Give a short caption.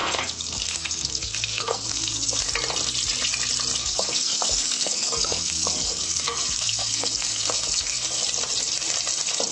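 Whole baby onions sizzling in hot oil in a steel kadhai, with a spatula stirring them and clicking against the pan.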